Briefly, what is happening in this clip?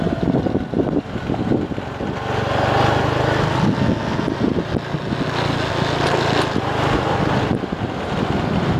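Motorcycle engine running as the bike rides along, its note rising and falling with the throttle. The sound starts suddenly.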